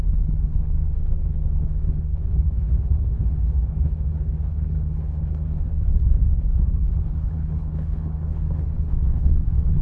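Truck engine and road noise while driving: a steady low drone with a constant hum.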